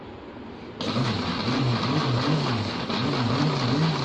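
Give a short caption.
An electric mixer grinder with a steel jar blends cooked mushrooms, onion and water into a puree.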